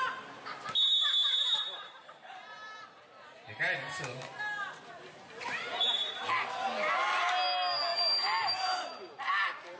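Players and spectators shouting through a volleyball rally, with a short referee's whistle about a second in and another near the end, and a few sharp hits of the ball.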